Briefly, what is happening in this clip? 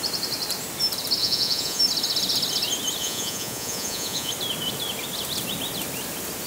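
Outdoor ambience.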